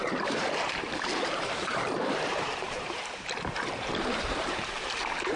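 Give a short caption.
Kayak paddle strokes: irregular splashes and drips over a steady wash of water lapping against an inflatable PVC kayak's hull as it is paddled.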